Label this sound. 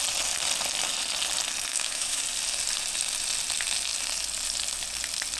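frying food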